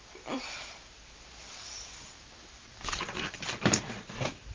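Handling noise from a handheld camera being carried while walking: irregular knocks, clicks and rustles starting about three seconds in, after a quiet stretch with one faint short sound near the start.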